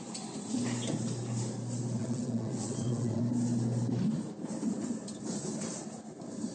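Claw crane machine's motor humming steadily for about three and a half seconds, starting about half a second in, over a constant hiss and clatter of arcade noise.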